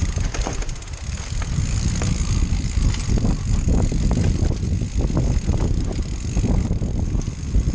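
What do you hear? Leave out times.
Mountain bike rolling down a dirt forest trail: wind buffeting the action camera's microphone over the tyres' rumble, with scattered clicks and rattles from the bike over bumps. The rumble swells and fades with the ride's speed.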